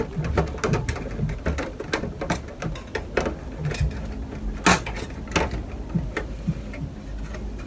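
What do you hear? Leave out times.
Irregular plastic clicks, snaps and knocks from a Samsung ML-1660 laser printer's plastic side cover as it is worked loose from its clips.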